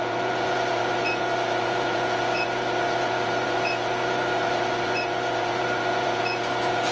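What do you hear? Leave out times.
Induction heater running with a steady multi-tone hum while steel wire heats to a welding heat in its coil.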